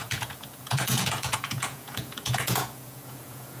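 Typing on a computer keyboard in three short runs of keystrokes, then stopping about a second before the end.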